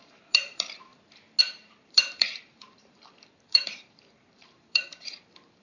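A spoon clinking against a glass mixing bowl while cauliflower florets are stirred through a thick batter: irregular, sharp ringing clinks, one or two a second.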